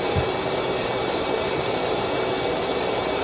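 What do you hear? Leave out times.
Steady whir of an electric motor, with a few faint knocks.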